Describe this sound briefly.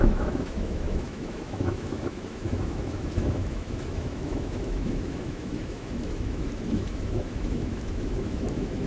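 Low rumbling noise.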